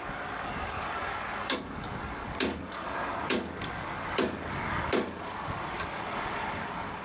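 Claw hammer striking a punch held against the sheet-metal door jamb of a 1953 Ford truck cab: five sharp metallic strikes a little under a second apart, marking the spot for a door-popper hole before drilling.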